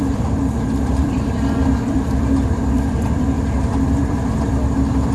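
Diesel passenger train running, heard from inside the carriage: a steady low rumble with a constant hum.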